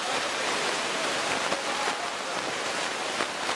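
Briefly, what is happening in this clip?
Crowd noise at a live cage fight: a steady din of many voices shouting and calling out, with single shouts standing out now and then.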